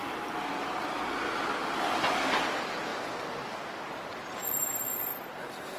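Traffic on a busy city street, with a double-decker bus driving close by and a brief louder hiss about one and a half seconds in.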